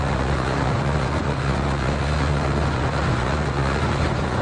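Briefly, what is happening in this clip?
Honda CTX700 motorcycle's parallel-twin engine holding a steady highway cruise at about 70 mph, a constant low hum under an even rush of wind and road noise.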